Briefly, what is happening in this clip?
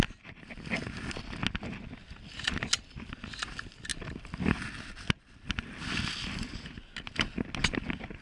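Irregular knocks and rattles of an AR-style rifle and its gear jostling as the shooter moves, with footsteps crunching in dry leaf litter.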